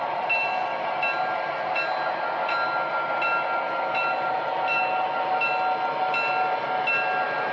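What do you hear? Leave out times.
Sound system of an MTH O-gauge Bessemer & Lake Erie F7 model diesel (Proto-Sound 3.0).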